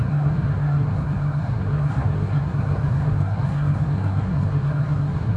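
Fishing boat's engine running steadily at low speed, a constant low hum.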